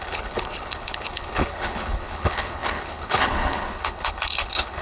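Small metal clicks of steel tweezers picking pins out of a brass lock plug, then four sharp ticks in quick succession about four seconds in as the tweezers and pins tap onto a wooden pin tray.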